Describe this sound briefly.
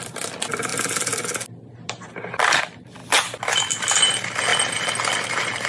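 Plastic candy bags crinkling as they are torn and pulled open, and small hard candies pouring and rattling into glass jars, in a run of separate bursts.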